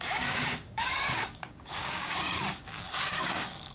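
Milwaukee FUEL cordless driver running screws into a refrigerator's sheet-metal back cover, in four short runs with the motor's pitch rising and falling each time.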